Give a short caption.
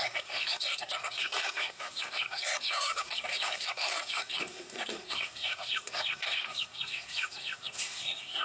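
A flock of hens clucking continuously while they feed, with many short sharp taps from beaks pecking at food on the ground.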